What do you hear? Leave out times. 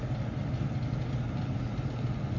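Canned energy drink poured from an aluminium can into a glass cup: a steady stream of liquid running into the glass as it fills.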